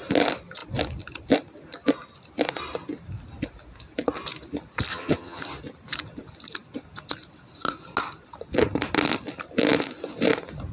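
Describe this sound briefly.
Close-up biting and crunching of a hard item held at the mouth: irregular sharp crunches in quick clusters, with chewing in between and a few short pauses.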